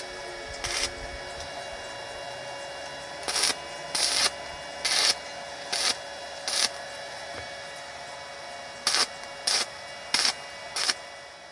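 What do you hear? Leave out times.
Stick-welding arc crackling in short bursts as the electrode is struck against square steel tube to make tack welds.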